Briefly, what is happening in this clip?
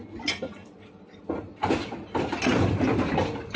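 Repeated sharp metal clanks from the coupling chain and pin of a small mine locomotive and its coal mine cars.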